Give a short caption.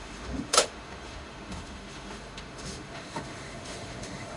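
Inside a standing tram: a steady low hum, a couple of knocks.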